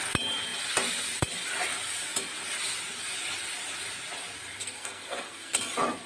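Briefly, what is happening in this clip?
Onion-tomato masala sizzling in a metal kadai while a flat metal spatula stirs and scrapes through it, with several sharp clicks of the spatula against the pan. The sizzle dies down gradually as the masala is fried nearly done.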